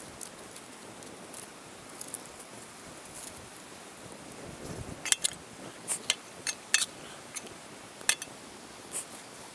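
Small wood fire crackling, with a run of sharp pops and snaps from about five seconds in over a steady low hiss.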